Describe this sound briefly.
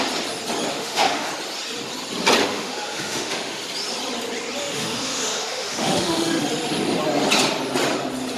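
Radio-controlled 2wd short course trucks racing, their motors whining up and down in pitch as they accelerate and brake around the track.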